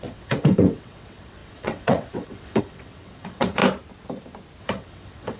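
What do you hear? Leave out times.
Hands lifting and folding a sheet of oiled yeast dough on a plastic oilcloth table: irregular soft taps, light thuds and handling noises.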